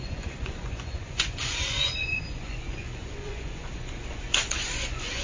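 Cordless drill driver backing screws out of a Makita HR2470 rotary hammer's housing, in two short runs of about a second each, over a steady low hum.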